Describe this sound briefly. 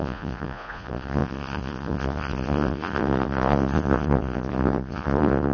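Wind buffeting the microphone of a camera on a moving mountain bike, over tyres crunching on loose rock and gravel and the bike rattling and knocking over bumps.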